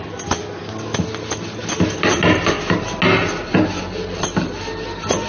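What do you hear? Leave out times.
Wooden rolling pin tapping and rolling over a disc of chapati dough on a granite countertop: scattered light knocks.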